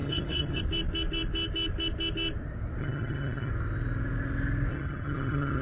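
A horn beeps rapidly, about a dozen short beeps at roughly five a second, then stops. After it comes the steady sound of the Royal Enfield Continental GT's engine and road noise at speed.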